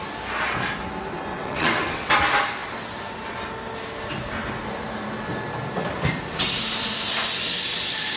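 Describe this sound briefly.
Tile stacking machine's air system hissing.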